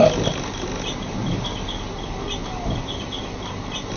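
A woman's short vocal "uh" grunt, then near silence with a few faint light ticks as a makeup pencil works at the inner corner of the eye.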